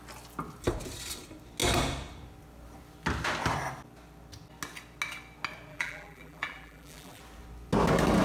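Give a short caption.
A spatula scrapes and clanks against a wok and a stainless steel pot while thick radish-and-flour batter is scooped from one into the other. Scattered knocks and clicks.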